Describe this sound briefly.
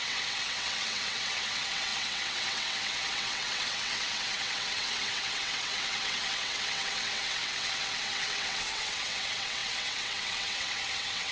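Band sawmill running steadily, its blade cutting lengthwise through a teak log, a loud even machine noise with no pauses.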